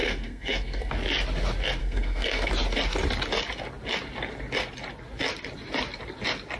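Close-up chewing of a crispy fried spring roll: soft, irregular crunches, about one or two a second, growing sparser in the second half.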